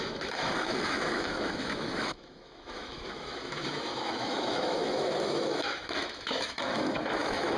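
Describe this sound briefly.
Skateboard wheels rolling steadily over pavement, with sharp clacks of the board several times.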